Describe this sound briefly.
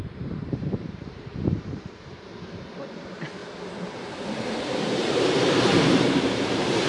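Electric commuter train running close past the platform.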